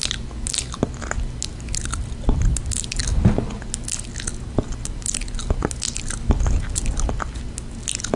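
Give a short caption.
ASMR mouth sounds made close to the microphone, mimicking eating the listener's ear: an irregular stream of soft clicks.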